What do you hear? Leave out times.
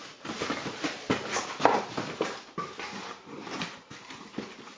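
Cardboard packaging being handled: a small box slid out and its flaps opened, with irregular scraping and light knocks.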